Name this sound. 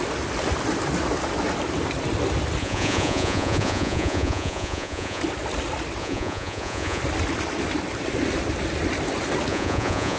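ocean waves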